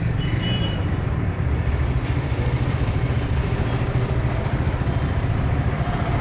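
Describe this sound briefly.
Steady low background rumble with no distinct knocks or cracks standing out.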